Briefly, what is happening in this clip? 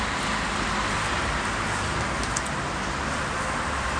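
Steady outdoor street ambience: an even, constant rush of road traffic noise.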